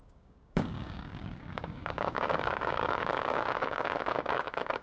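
Fireworks display: one loud bang under a second in, then a dense crackle of many small pops that builds and runs for about three seconds before cutting off suddenly, the sound of a crackling shell's stars going off.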